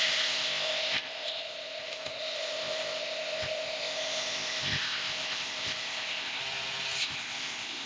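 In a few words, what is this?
vacuum cleaner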